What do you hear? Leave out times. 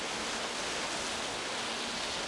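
Waves and surf washing and breaking, with wind buffeting the microphone.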